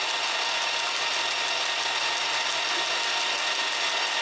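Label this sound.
lathe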